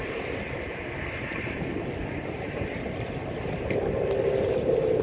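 Steady outdoor noise with a fluttering low rumble, like wind on the microphone over open water. A faint steady motor-like hum comes in about four seconds in.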